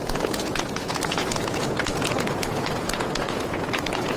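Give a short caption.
Wood fire crackling: irregular sharp pops and snaps over a faint hiss.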